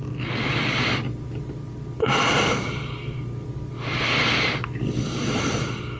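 A man breathing heavily through his nose, about four slow breaths, with a sharp click a little over one and a half seconds in.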